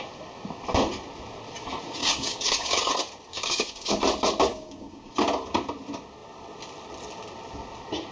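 Light metallic clinks and taps of a utensil against an enamel saucepan, in quick irregular bunches through the first half and then sparser.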